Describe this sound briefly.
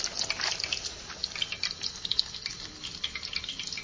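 Balls of plantain puff puff batter deep-frying in a pan of hot oil: a steady sizzle with many small, quick crackles.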